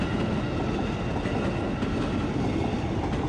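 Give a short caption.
An eight-car JR 205 series electric commuter train passing at close range over a level crossing. Its wheels run over the rails with a steady, loud rolling noise.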